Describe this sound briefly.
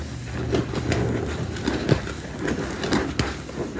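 A person imitating a cat with low, wavering throaty vocal sounds, mixed with crackling and rustling close to the microphone.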